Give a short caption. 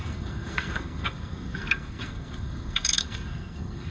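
Ratchet wrench and socket clicking and clinking as the oily drain plug with its filter screen is turned back into the bottom of a motorcycle engine: scattered small metal clicks.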